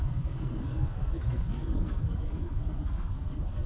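Low, steady rumble of a truck driving along a road: engine and road noise.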